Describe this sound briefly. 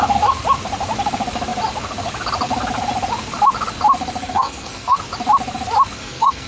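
Bird calls.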